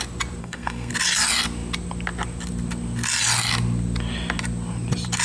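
Steel knife blade drawn across the diamond plate of a WorkSharp field sharpener: short gritty rasping strokes about two seconds apart, three full strokes after one at the very start.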